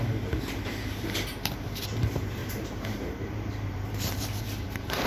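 HP LaserJet Pro M226dn laser printer running as it prints and feeds out an engine test page, a sign that its print engine works: a steady low hum with a few light clicks.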